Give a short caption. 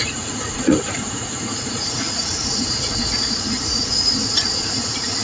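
A few sharp clicks of metal engine parts being handled around a scooter's open cylinder and piston.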